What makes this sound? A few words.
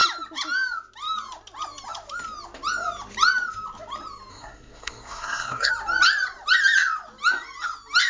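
puppy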